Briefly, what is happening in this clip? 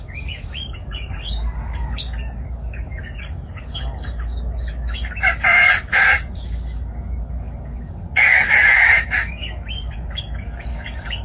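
Jungle fowl calling.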